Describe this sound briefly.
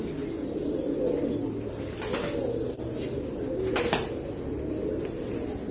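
A flock of domestic pigeons cooing together in a low, continuous, overlapping warble, with a few brief wing-splashes from birds bathing in shallow water.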